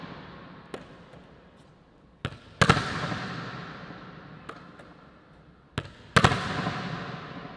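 A volleyball smacked hard downward with a one-handed wrist snap and slamming off the court floor, twice, about three and a half seconds apart; each hit rings out in a long echo through the hall. Lighter taps come between, as the rebounding ball is handled.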